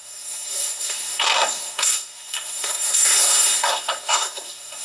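Small steel machine parts handled on a milling machine's rotary table and chuck: a few sharp metallic clinks and taps, the loudest two about a second and a half and two seconds in, with a brief rustling noise just after the middle.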